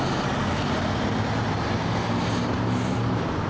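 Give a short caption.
Road traffic noise, with a motor vehicle driving past close by.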